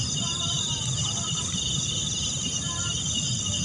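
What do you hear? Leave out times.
A night chorus of crickets and other insects: steady trilling at several high pitches.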